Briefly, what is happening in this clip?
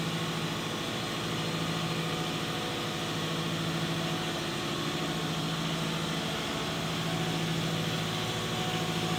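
The diesel engine of a JCB 535-140 telehandler running steadily while its boom is retracted and lowered.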